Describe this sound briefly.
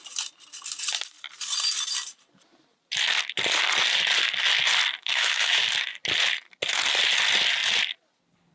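Freshly roasted coffee beans rattling out of a wire-mesh drum roaster onto a woven bamboo winnowing basket, in several dry bursts of rattling with short pauses between.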